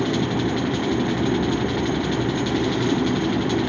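Steady mechanical hum from a small motor running continuously, with a fast, even rattle.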